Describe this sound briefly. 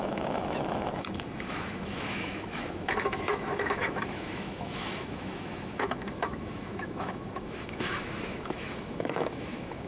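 Scattered clinks and knocks of an aluminium mess tin and a folding metal pocket stove being handled and set down on a camp table, with a lid being fitted. The sharp metallic taps come irregularly over a low steady outdoor background.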